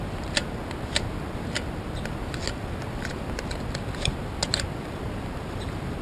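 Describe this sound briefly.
Box cutter blade whittling a speckled alder stick.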